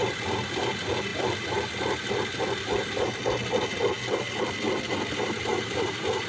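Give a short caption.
Small battery motor of an egg-decorating spinner turning an egg, running steadily with a regular pulsing rattle.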